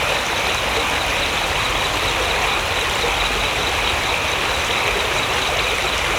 Soundscapes > Nature
Cricket Creek Ambience
Ambient sound of a creek at night in Ojai, CA. Crickets in foreground, frogs in background. Recorded with a shotgun mic + stereo field recorder to create a wide image.
frogs, crickets, nature, ambient